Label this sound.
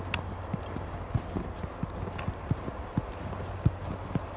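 footsteps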